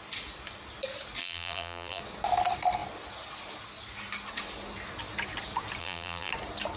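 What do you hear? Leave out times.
A few separate clinks of a spoon on a glass jar and ceramic bowl.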